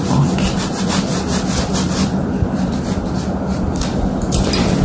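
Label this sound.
oil pastel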